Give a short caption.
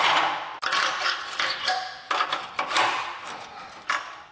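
Irregular metallic clinks, taps and scrapes from a flat tool prying rusted clips off the lines along a rusty truck frame.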